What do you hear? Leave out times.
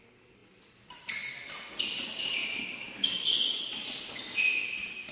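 Badminton doubles rally.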